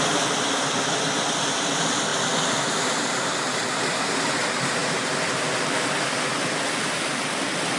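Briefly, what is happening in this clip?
Fast-flowing floodwater rushing and churning, a steady, even wash of noise.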